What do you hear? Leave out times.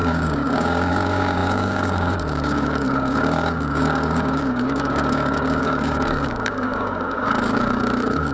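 Gas Gas Wild HP 450's engine heard onboard while riding, its revs rising and falling again and again as the throttle is opened and closed, with wind and track noise underneath.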